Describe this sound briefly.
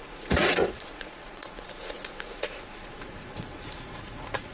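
Trading cards and rigid plastic top loaders being handled: a card is slipped into a top loader and set down, with many light clicks and a few short soft scraping rustles.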